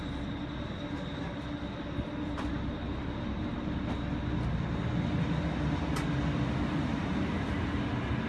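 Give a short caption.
Steady low drone of a passenger ferry's engines.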